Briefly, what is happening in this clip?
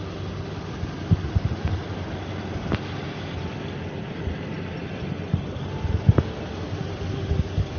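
Pickup truck engines running, with a steady low rumble, small bumps of wind and handling on the phone microphone, and a few sharp knocks.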